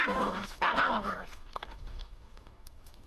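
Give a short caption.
A shallow stream running over rocks.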